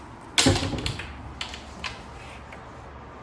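Kitchen cupboard door being pulled open: a sharp knock about half a second in, then a few lighter clicks from the door and its hinge.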